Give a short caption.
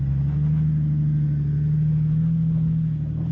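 Jeep Wrangler engine running at low revs on the trail, its pitch wavering a little with the throttle.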